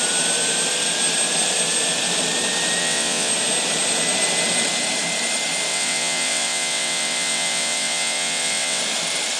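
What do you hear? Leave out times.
Rolls-Royce Marine Spey gas turbine running in a test cell, its whine rising in pitch as the spool accelerates.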